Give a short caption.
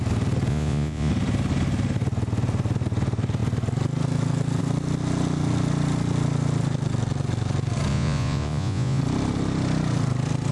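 Side-by-side utility vehicle's engine running as it drives across a grassy field.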